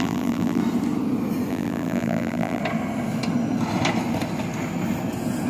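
JCB 3DX backhoe loader's diesel engine running steadily under load while the backhoe arm digs, with a few sharp knocks, the strongest about four seconds in.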